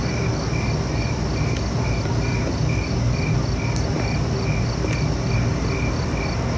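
Crickets chirping in a steady rhythm, a little over two high chirps a second, over a low steady hum, as the night-time ambience of a film's soundtrack picked up off the screen by a phone.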